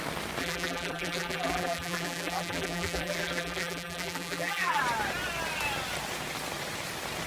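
Steady rain falling on grass, gravel and pavement, an even hiss.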